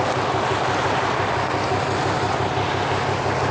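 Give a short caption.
A car driving: steady road noise with a constant low hum.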